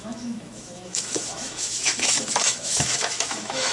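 Card stock being handled and pressed down on a table, with a Scotch ATG 700 adhesive tape gun run over the paper to lay double-sided tape. From about a second in there is irregular rustling with many sharp clicks.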